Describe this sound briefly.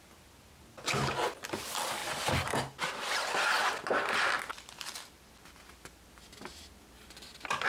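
Model-train packaging being handled.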